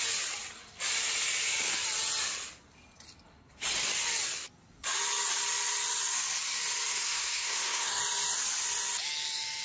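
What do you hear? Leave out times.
Battery-powered mini chainsaws running in several bursts, the motor whining and the chain buzzing as it cuts through branches and bamboo, switched on and off with short pauses between.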